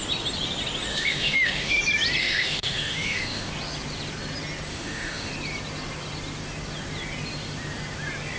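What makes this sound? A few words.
birds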